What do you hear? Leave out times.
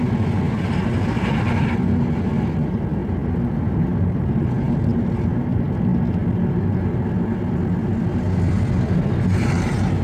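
Road and engine noise inside a moving car's cabin: a steady low rumble.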